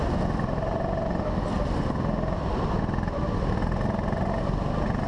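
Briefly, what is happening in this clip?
Onboard sound of a 6.5-horsepower rental kart's small petrol engine running hard under racing throttle, its pitch rising and falling as the driver goes on and off the throttle through the corners, with the engines of the karts just ahead mixed in.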